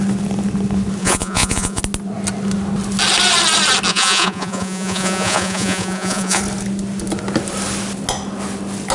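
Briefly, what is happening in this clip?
Handling sounds from fitting an LED strip light under a kitchen cabinet.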